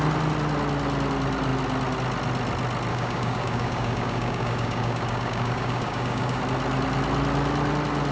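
The V engine of an old, rusty Mercedes-Benz truck idling steadily, its pitch wavering only slightly.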